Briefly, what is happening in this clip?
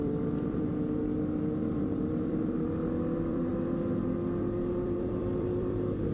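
Motorcycle engine running at riding speed, its pitch slowly climbing and dipping with the throttle, over steady road and wind noise.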